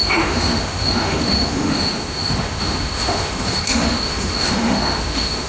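A cricket trilling steadily on one high note, with soft knocks and rustles from saddle tack being handled on a horse, and a sharp metallic clink about three and a half seconds in.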